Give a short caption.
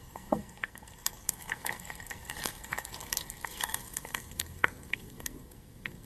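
Tempura frying in a small pot of hot oil: batter-coated pieces sizzle and crackle, the crackling swelling each time a new piece is lowered in.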